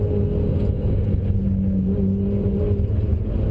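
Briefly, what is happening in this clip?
Mitsubishi Lancer Evolution IX's turbocharged 2.0-litre four-cylinder engine driven hard, heard from inside the cabin: the engine note climbs and drops again and again through gear changes and lifts, over a constant low rumble.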